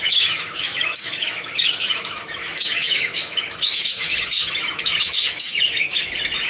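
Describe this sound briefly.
A flock of budgerigars chirping and chattering without a break, many birds calling at once.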